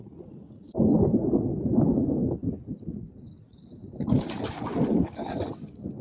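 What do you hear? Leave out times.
Seawater sloshing and splashing against the side of a kayak in uneven swells, with a few sharp knocks and clicks.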